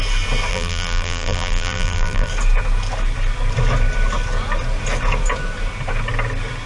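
Boat engine running steadily at trolling speed, a low rumble mixed with wind and water rush, with scattered light ticks through it.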